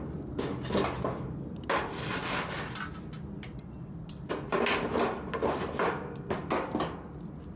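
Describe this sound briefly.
Lumps of charcoal knocking and clinking against each other and against metal tongs as they are piled up, in irregular clusters of sharp knocks.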